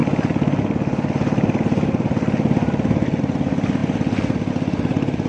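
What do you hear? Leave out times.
Motorboat engine running steadily at close range.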